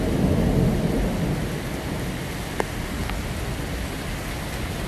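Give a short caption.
Heavy rain falling steadily.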